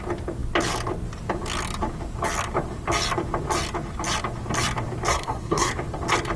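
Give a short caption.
Hand ratchet wrench clicking in runs of quick strokes with short pauses, turning the bolts that hold the tractor seat's mounting plate.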